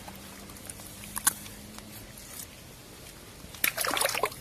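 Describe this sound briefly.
Knife blade scraping the scales off a small chub.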